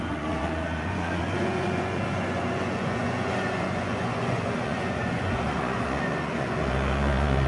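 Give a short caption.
Diesel engine of a Mitsubishi tandem-axle dump truck driving across a dirt site. The engine revs up several times as it pulls away and turns, with a few brief sharp clicks.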